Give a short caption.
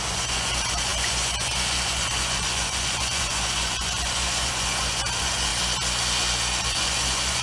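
Steady hum with a constant hiss from the running oven while its door stands open and the chicken turns on the rotisserie.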